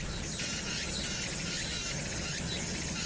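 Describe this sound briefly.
A chorus of insects calling in rapid, high-pitched pulses, with a low rumble of wind on the microphone underneath.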